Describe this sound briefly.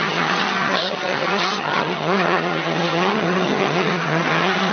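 Motocross bike engines revving hard and shifting pitch up and down as riders race around a dirt track.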